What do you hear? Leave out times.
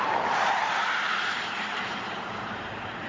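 Jet engines of a Boeing 787 airliner rolling along the runway.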